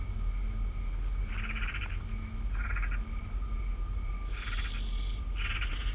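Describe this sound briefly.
Night ambience: a low steady rumbling hum.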